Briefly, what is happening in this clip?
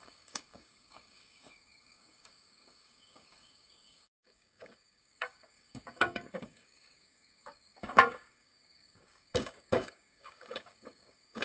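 A steady, shrill insect chorus keeps up throughout.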